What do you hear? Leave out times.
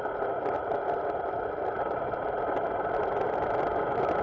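Motorcycle engine running on the move, heard under steady wind and road noise.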